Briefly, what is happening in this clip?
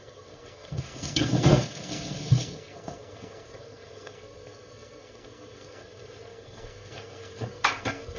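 Kitchen work over a steady hum: a knife taps now and then on a plastic cutting board.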